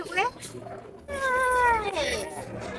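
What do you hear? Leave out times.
A few high, wavering wailing calls.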